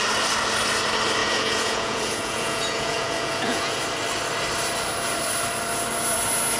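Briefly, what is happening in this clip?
Giant-scale RC model SA-319 Alouette III helicopter in flight, its model turbine engine giving a steady high whine under the rotor noise.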